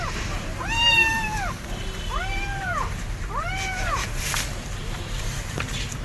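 Cat meowing four times, about a second and a half apart, each meow rising and then falling in pitch.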